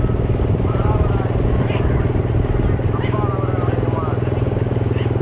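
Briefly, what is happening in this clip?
A motor vehicle engine running steadily at an even speed, with short shouts and calls from men repeated over it throughout.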